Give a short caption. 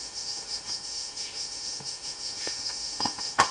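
Summer insects singing steadily, a high, rapidly pulsing chirr.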